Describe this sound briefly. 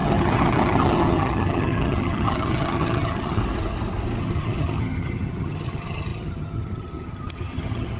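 Diesel-hauled test train passing: coaches rumbling by.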